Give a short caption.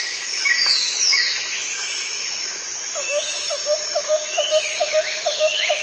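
Birds chirping and calling, with rows of short repeated notes and quick falling whistles.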